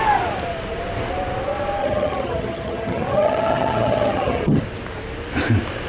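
A siren wailing in a slow, unbroken rise and fall that cuts off abruptly about four and a half seconds in, together with a sharp knock; a shorter thump follows about a second later.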